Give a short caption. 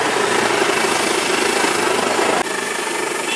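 A large wok of raw banana slices frying in hot oil, a steady hiss, over a constant engine-like hum of street traffic.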